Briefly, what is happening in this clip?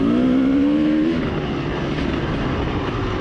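Dirt bike engine being ridden around a dirt track, revving up and down: the pitch climbs again and again, with short drops where the throttle comes off.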